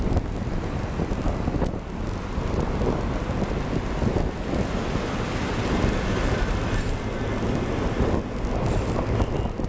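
Wind buffeting the camera's microphone on a moving car, a heavy, gusty rumble over the car's road and engine noise.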